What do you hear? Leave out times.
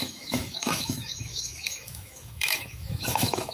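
Scattered clicks and crinkles from a foil-sealed plastic jar being handled: the screw cap coming off and fingers picking at and peeling the foil seal.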